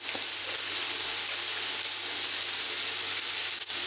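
Sliced onions sizzling in hot oil in a frying pan: a steady frying hiss that starts as the onions go in, with a brief dip near the end.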